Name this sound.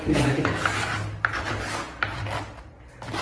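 stone scratching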